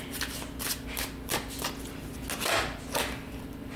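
A tarot deck being shuffled by hand: cards slapping and sliding against each other in an irregular run of soft clicks, with one louder snap a little over halfway through.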